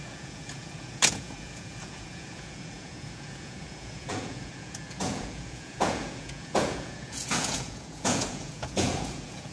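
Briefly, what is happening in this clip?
Scattered sharp clicks and knocks over a steady low background noise.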